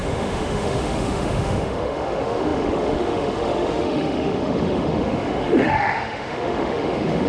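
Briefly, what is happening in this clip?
Surf breaking on the rocks, a steady rushing noise mixed with wind on the microphone.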